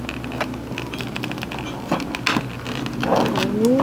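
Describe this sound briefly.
Small plastic toy pieces and a cardboard box being handled: a series of sharp clicks and taps.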